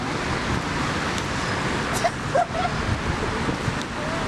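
Steady rushing outdoor city noise: road traffic and wind, with a few faint short tones a little over two seconds in.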